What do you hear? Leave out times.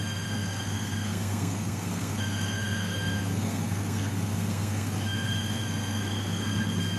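Laser cutting machine running while cutting an acrylic sheet.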